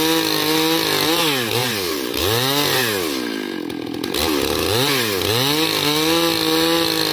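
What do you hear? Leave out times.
Stihl MS 661 two-stroke chainsaw running at full throttle while ripping a log lengthwise into boards.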